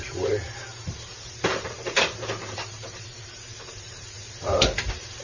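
A few light clicks and knocks of arrows being handled on a wooden workbench, over a low steady hum. A busier clatter of handling comes in near the end.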